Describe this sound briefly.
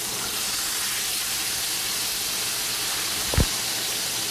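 Bone-in ribeye steaks sizzling steadily as they sear in a very hot, oiled cast-iron skillet.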